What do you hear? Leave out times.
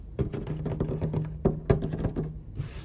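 Paper rustling and sliding, broken by scattered light clicks and taps.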